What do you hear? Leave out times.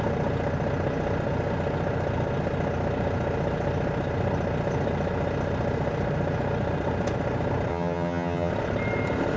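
The Detroit Diesel Series 60 straight-six diesel of an MCI D4000 coach running steadily, heard from the rear seats inside the bus.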